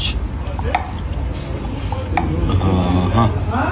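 Restaurant background noise: a steady low hum with two sharp clicks about a second and a half apart, like crockery or kitchen knocks, and faint voices near the end.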